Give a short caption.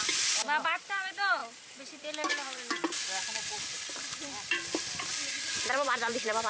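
Sliced onions sizzling as they fry in hot oil in an aluminium pot, stirred with a metal ladle.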